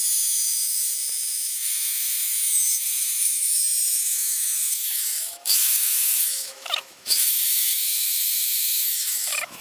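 Hitachi electric jigsaw cutting through a wooden canoe gunwale strip, running with a steady high whine. It drops out briefly about five and seven seconds in and stops shortly before the end.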